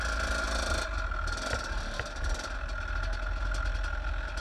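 Dirt bike engine running at a steady pitch while riding, with wind rumbling on the microphone.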